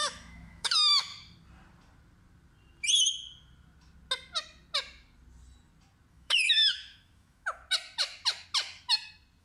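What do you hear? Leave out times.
Rose-ringed parakeet giving a string of short, sharp squawks and chattering calls.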